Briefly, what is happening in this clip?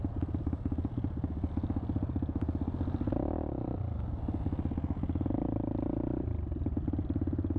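Pitster Pro 190 pit bike's single-cylinder four-stroke engine running steadily while riding, its pitch shifting a few times as the throttle changes, with light clattering over it.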